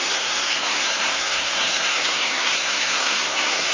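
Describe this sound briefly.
Water jetting from a nozzle on a bamboo pipe onto a small homemade water-turbine wheel, spraying and splashing onto the ground.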